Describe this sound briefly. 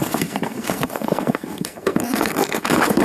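Crinkly plastic packaging being crumpled and torn as a stuck toy launcher is worked free of it.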